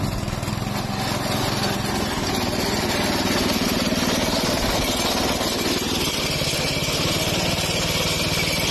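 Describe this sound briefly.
Small engine of a walk-behind rice reaper running steadily under load as its cutter bar mows through standing rice, with a fast, even engine pulse.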